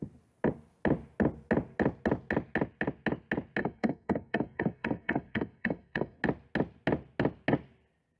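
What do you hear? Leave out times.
A hammer driving nails into the wooden side of an old wooden rowboat.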